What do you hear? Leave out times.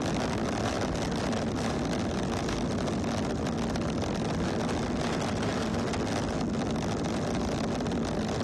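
Boeing 777 jet engines at takeoff power, heard from inside the cabin.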